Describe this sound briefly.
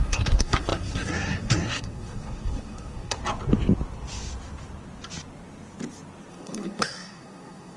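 Irregular metallic clicks and clinks of a gear wrench being fitted onto the alternator's 12 mm bolt and worked to loosen it.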